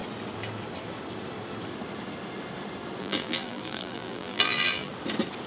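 Metal can's lid and wire handle clinking as the lid is lifted off: a few sharp clicks about three seconds in, a short metallic rattle about a second later and another couple of clinks, over a steady background hiss.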